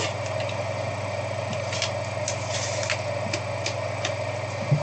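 Steady low electrical hum with faint, scattered clicks and ticks, and one soft thump near the end.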